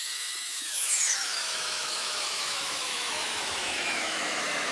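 Handheld hair dryer blowing steadily, its motor whine holding pitch and then falling slowly from about a second in.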